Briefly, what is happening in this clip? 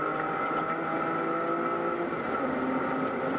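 Inside the cabin of a BMW E90 325i race car, its straight-six engine running hard at high speed, its pitch slowly climbing with a few brief dips, over steady road and wind noise and a high whine.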